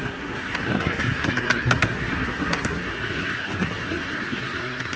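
7¼ inch gauge miniature steam locomotive, a GWR 38xx No. 3802, running with its passenger train, heard from a riding car. There is a steady rumble of the wheels on the track, scattered sharp clicks from the rails, and a hiss of steam.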